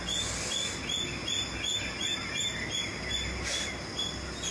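Outdoor ambience: a high, short chirp repeated evenly about three times a second, with a brief rush of noise near the end.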